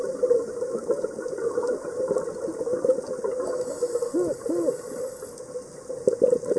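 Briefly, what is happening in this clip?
Scuba diver breathing through a regulator underwater.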